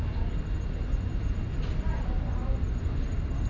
野柳地質公園, New Taipei City - Outside the restaurant kitchen
Outside the restaurant kitchen
New Taipei City, Taiwan, 25 June 2012, ~17:00